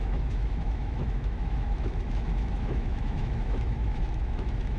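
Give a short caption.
Steady cabin noise in a 2009 Subaru WRX S: the turbocharged flat-four at low revs off the throttle, with tyres hissing on a wet track surface as the car slows.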